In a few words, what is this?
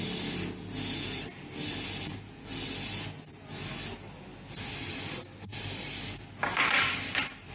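airbrush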